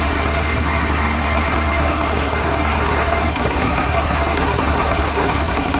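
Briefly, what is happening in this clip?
Diesel engine of a Cat 320D2 excavator idling steadily, heard up close in the open engine bay.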